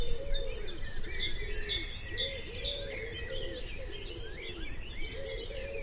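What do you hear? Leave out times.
Dawn chorus: many songbirds singing at once.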